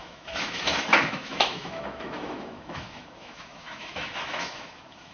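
Kitchen drawer and cupboard being opened and rummaged through: scattered knocks and clatter, with a louder noise starting near the end.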